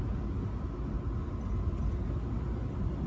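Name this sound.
truck horn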